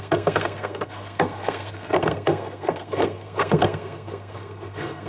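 Plastic fuel pump access cover in a VW Golf's floor being fitted over the sender opening: irregular clicks, taps and rubbing of plastic on plastic, a few a second, as it is pressed and shifted into place.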